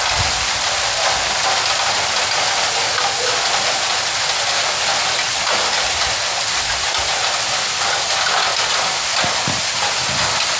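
Light rain falling: scattered drops ticking irregularly over a steady hiss.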